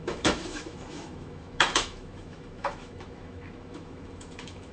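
Black hard plastic carrying case being handled and opened on a work mat, giving a few sharp plastic clicks and knocks. The loudest is a pair of clicks about two seconds in, followed by a lighter knock and a few faint ticks.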